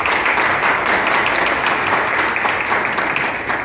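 Crowd of people applauding with many hands clapping, dying away near the end.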